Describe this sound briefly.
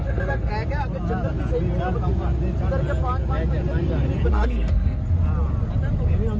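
A 4×4 jeep's engine running under load as it climbs a steep, rough gravel mountain track.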